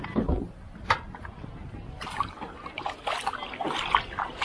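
A hand dipping into lake water and swishing it, with small splashes and trickles from about one and a half seconds in. Under them is a low rumble, and there is a single sharp click about half a second in.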